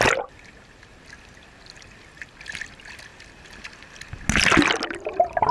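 Water splashing as a camera plunges under the surface, then about four seconds of muffled, quiet underwater sound, then another loud splash as it breaks back through the surface about four and a half seconds in.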